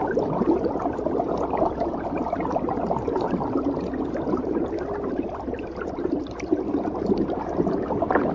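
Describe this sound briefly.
Scuba divers' exhaled regulator bubbles gurgling and rushing, heard underwater as a muffled, steady wash.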